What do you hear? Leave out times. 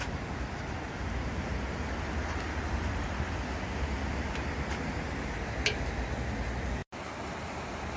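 Steady road traffic noise, a continuous low rumble of passing vehicles.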